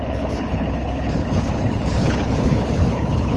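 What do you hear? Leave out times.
Fire engine running steadily, its engine droning low under a continuous hiss.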